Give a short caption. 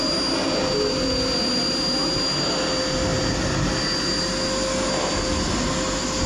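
Canister vacuum cleaner running steadily as its floor nozzle is pushed over a carpet: a constant rushing hiss with a high, steady motor whine.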